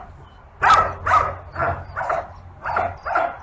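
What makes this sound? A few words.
dog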